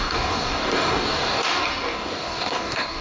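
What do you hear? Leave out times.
Skateboard wheels rolling on a smooth stone floor, with several sharp clacks of the board.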